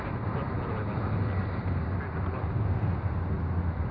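Airbus Beluga XL's Rolls-Royce Trent 700 turbofan engines running steadily, a wide even noise with a strong low hum.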